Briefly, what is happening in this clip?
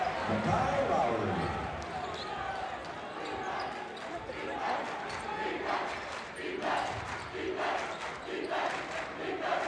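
Crowd noise in a high school gym during a basketball game: many spectators talking and calling out, with a basketball being dribbled on the court.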